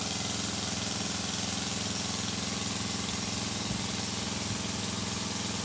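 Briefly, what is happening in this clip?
Small engine-driven water pump running steadily at a constant speed, pumping out a drainage ditch.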